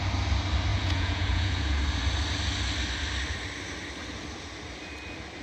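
A train passing with a loud, steady rumble that fades away over the last two seconds as it recedes.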